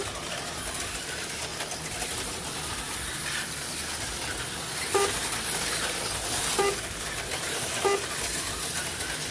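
HO-scale slot cars running on the track, a steady high whir and hiss. Four short, high tones sound over it, at about half a second, five, six and a half and eight seconds in.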